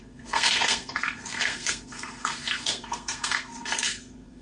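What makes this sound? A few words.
paper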